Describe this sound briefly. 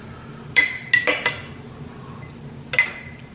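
Close-up chewing and biting of fried cheesy birria tacos, with many small wet clicks.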